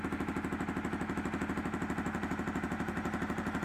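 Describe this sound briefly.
Honda CBR300R single-cylinder engine, transplanted into a CRF250 Rally frame, running steadily with an even, rapid pulse just after being started.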